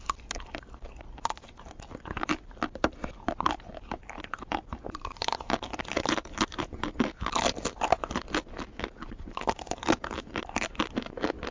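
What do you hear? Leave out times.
Close-up sounds of biting and chewing chocolate-coated ice cream, the hard chocolate shell cracking and crunching in many quick, sharp bites.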